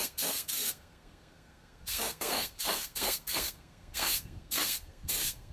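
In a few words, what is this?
spray gun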